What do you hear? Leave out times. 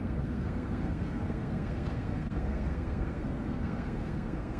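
Steady, even low rumble of a boat engine running on the water.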